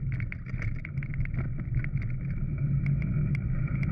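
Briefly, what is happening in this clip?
Bicycle ride noise: a steady rumble with many small clicks and rattles as the bike moves over rough ground, with wind on the microphone.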